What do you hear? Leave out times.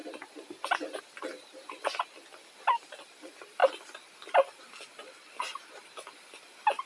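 Week-old schnauzer puppies suckling at their mother.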